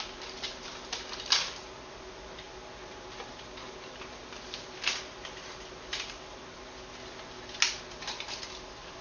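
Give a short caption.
Irregular metallic clicks and knocks from a 1950s Philips 35 mm projector's film path as film is threaded by hand, with its rollers, guides and gate latches being opened and closed.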